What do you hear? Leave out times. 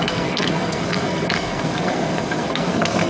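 HO scale model train of covered hopper cars rolling past.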